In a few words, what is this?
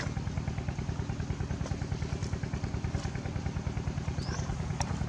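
engine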